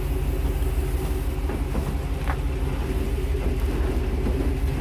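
A vehicle engine idling steadily with a low hum, with a few light knocks as large cardboard cabinet boxes are handled about two seconds in.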